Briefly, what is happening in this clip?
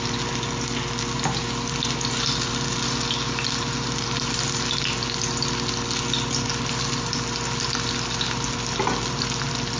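Dakor na gota, gram-flour fritters, sizzling and crackling as they shallow-fry in oil in a nonstick frying pan. A few light knocks come from a wooden spatula turning them, over a steady low hum.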